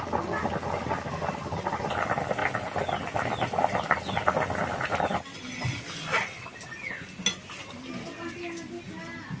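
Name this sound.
boiling curry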